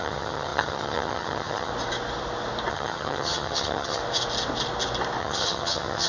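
Small metal spoon scraping and clicking against potassium alum crystals on a paper towel: a run of faint, quick scratchy clicks from about halfway through, after a single click near the start.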